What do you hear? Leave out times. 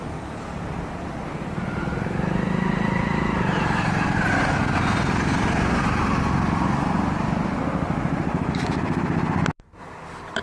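Motorcycle riding noise.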